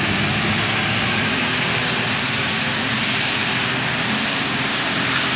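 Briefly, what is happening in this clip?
Super stock diesel pulling tractor running at full power as it drags the sled, its engine note wavering up and down.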